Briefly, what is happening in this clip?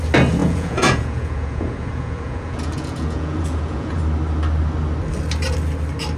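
Beaten egg sizzling in hot oil in a square tamagoyaki pan.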